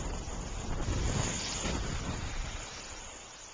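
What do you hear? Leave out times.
Wind buffeting a camcorder's microphone.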